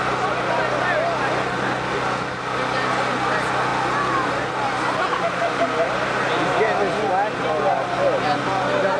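Several people talking at once in overlapping chatter, with no single voice standing out, over a steady low hum.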